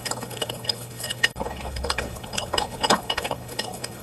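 Small metallic clicks and clinks from an open-end spanner working steel bolts out of an aluminium aircraft engine-mount casing on a steel workbench, over a steady low hum.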